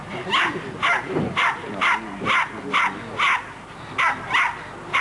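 Plummer terrier barking over and over in short, high barks, about two a second, with a short pause about four seconds in.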